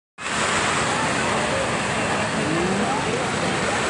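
Water jets of a large illuminated fountain spraying and splashing back onto the pool, a steady rushing hiss that begins a moment in, with faint voices of people nearby.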